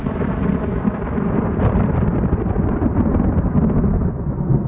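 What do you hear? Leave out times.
Thunder: a low rumble.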